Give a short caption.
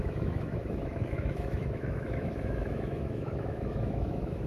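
An engine running steadily, with a constant low rumble underneath.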